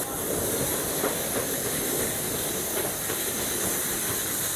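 A 10.25 inch-gauge Bullock 4-6-2 Pacific steam locomotive blowing off steam, a loud, steady hiss.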